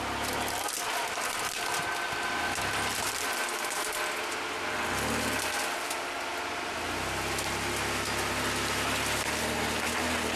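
A 4x4 SUV's engine running at low revs as it crawls over boulders, swelling in two short revs and then holding a steady low note. Sharp clicks and crackles of tyres and underbody on rock come through, loudest about one and a half seconds in and again near the end.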